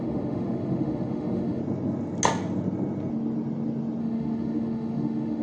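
Steady low mechanical hum of a kitchen appliance, with one sharp clink about two seconds in; a second, steadier low hum takes over about a second later.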